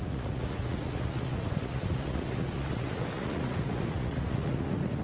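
Wind buffeting the microphone on a moving motorboat, over the steady low hum of its motor and water rushing past the hull.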